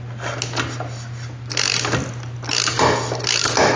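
Ratchet wrench clicking in short irregular bursts as a Kawasaki Z125 Pro engine with a freshly fitted 143cc big bore kit is turned over by hand, counterclockwise, to check its compression. Near-quiet with a couple of faint clicks at first; the clicking starts about one and a half seconds in.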